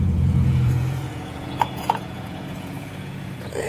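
A motor vehicle engine's low, steady hum fading away over the first second or so, followed by two light clicks about two seconds in.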